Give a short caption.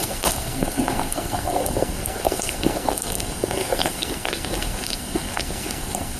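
Close-up chewing and mouth sounds of a person eating a Yorkshire pudding topped with mashed potato and swede: soft, wet chewing with scattered sharp clicks, a few of them louder.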